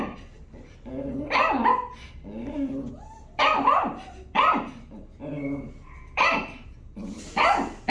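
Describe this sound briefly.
A dog barking again and again in single and double barks.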